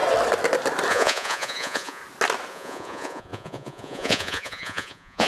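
Skateboard on concrete: wheels rolling and clattering, then three separate sharp board clacks and impacts, about two, four and five seconds in, with the rolling fading away after the last one.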